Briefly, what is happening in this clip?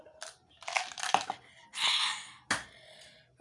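A child's breathy gasps and coughs after gulping Coca-Cola, with a few sharp knocks of a plastic cup on the table.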